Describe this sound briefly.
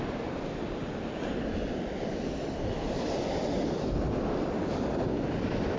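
Surf breaking and washing up a sandy beach, with wind buffeting the microphone.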